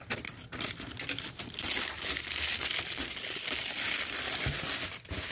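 Plastic shrink wrap being torn and pulled off a cardboard gift box: dense crinkling and crackling that starts a moment in.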